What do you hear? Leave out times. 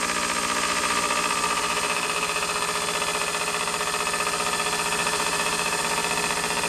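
Bench milling machine cutting the edge of an aluminium plate. The spindle whine rises as it comes up to speed.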